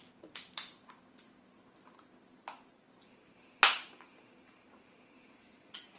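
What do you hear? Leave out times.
Crab leg shells snapped and cracked apart by hand: a series of sharp cracks.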